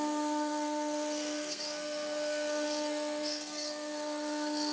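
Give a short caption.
Omni 2030 CNC router spindle running at a steady high whine while its bit mills a pocket into an aluminum sheet, with a hissing cutting noise that comes and goes as the bit moves.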